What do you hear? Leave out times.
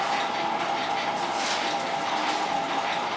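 Bakery machinery running steadily: a dense, unbroken clatter of fine ticks over a constant hum.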